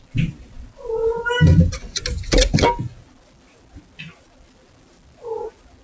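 A domestic cat meows once, a call of a little under a second, followed by a quick run of sharp knocks, the loudest at about two and a half seconds in. A short second call comes near the end.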